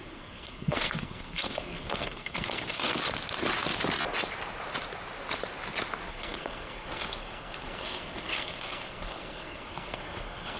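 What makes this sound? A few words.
footsteps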